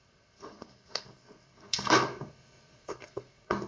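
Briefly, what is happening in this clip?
A black fountain pen and a red ballpoint pen clacking against each other and knocking on a tabletop in a pen fight.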